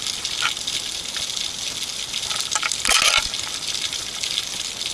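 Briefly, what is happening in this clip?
Irregular sharp clicks and crackles picked up underwater, mostly high-pitched, over a faint hiss, with several louder clusters of clicks through the stretch.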